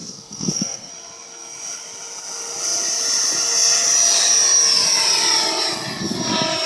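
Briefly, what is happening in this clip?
Align T-Rex 450 electric RC helicopter in a scale Hughes 500 fuselage flying: a steady high-pitched whine from the motor and rotor head over the blade noise. Its level falls as it climbs away and rises again.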